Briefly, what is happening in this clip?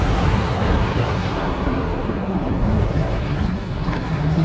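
Outboard motor on a small tinny running under way, with water rushing past the hull and wind buffeting the microphone.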